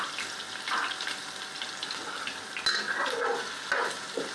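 Chopped onions frying in hot oil in a pot, sizzling steadily while a spoon stirs them, with a few sharp knocks of the spoon against the pot.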